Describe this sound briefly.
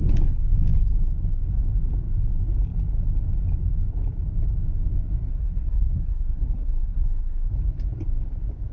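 Car driving slowly, a steady low rumble of engine and road noise.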